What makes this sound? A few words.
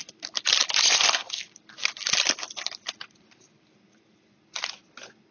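foil wrapper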